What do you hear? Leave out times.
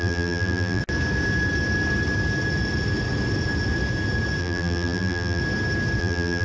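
Train running.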